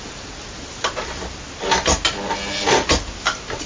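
Domestic sewing machine being stitched slowly by its hand wheel: scattered mechanical clicks and ticks from the needle mechanism and presser foot, busier in the second half, with two soft knocks.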